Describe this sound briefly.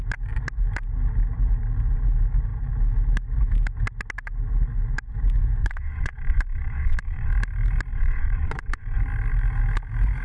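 Bicycle ride on a gravel dirt road heard through a bike-mounted action camera: a loud, steady rumble of wind and road vibration with constant crackle from the gravel.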